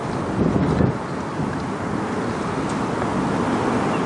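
Wind buffeting the microphone, a steady low rumble of gusty noise that rises briefly about a second in.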